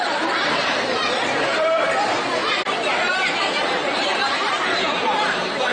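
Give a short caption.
Crowd of devotees talking and calling out at once: a steady babble of many overlapping voices.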